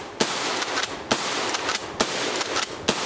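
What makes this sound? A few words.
shotgun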